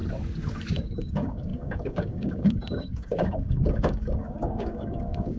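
Small boat creeping along on its electric trolling motor: a low rumble with a faint steady hum, and water lapping and knocking irregularly against the hull. Two short high beeps sound about a second and three seconds in.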